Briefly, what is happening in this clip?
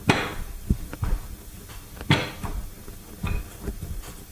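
Wooden rolling pin rolling out pastry dough on a wooden board, knocking against the board with each stroke.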